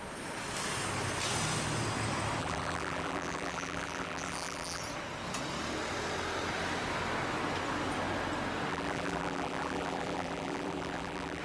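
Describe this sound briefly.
Mazda RX-8's two-rotor Renesis rotary engine idling steadily.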